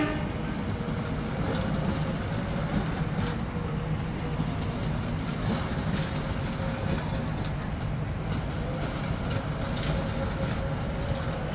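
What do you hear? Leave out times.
Passenger train coaches running past, a steady rumble with the wheels clacking over rail joints.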